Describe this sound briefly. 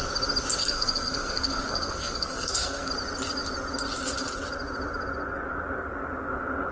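Crickets chirping in a steady pulsing trill, with a few short bird calls and scattered faint clicks over a faint steady drone.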